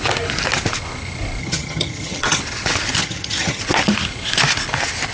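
Hands handling a small case and its packaging: soft rustling with about six sharp clicks and taps spread through.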